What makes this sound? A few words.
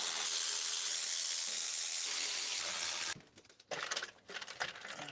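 cordless ratchet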